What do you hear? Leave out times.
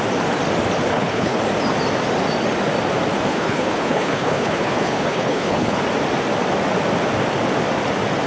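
River rapids: fast water rushing steadily over and around boulders.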